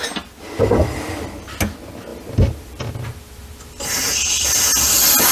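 A few light knocks from fittings being handled, then, about four seconds in, a hiss of water rushing through the supply line of an under-sink water filter as it is turned on, growing louder as it goes.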